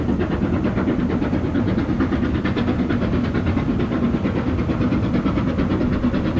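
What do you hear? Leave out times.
C2 class narrow-gauge steam locomotive working toward the listener, its exhaust beating in a steady rapid rhythm that grows gradually louder as it approaches.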